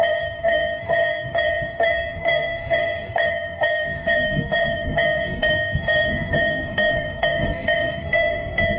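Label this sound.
level crossing, train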